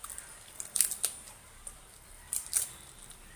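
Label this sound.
papad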